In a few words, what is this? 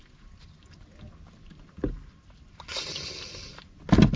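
cat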